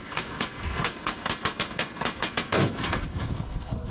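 Hand-cranked Gatling gun firing a rapid, even string of shots, about four to five a second. A louder shot comes just under three seconds in, and then the firing stops.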